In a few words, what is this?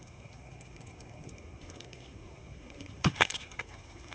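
metal handling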